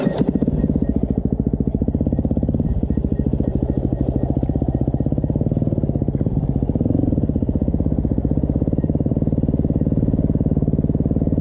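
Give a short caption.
A brief high whine of several steady tones.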